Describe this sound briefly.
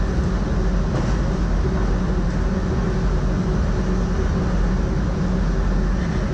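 Running noise of an NS SGM Sprinter electric multiple unit, heard in the driver's cab: a steady rumble of wheels on the track with a constant hum.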